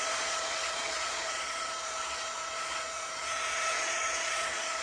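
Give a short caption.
Cordless electric air duster (a handheld mini blower) running with a brush attachment.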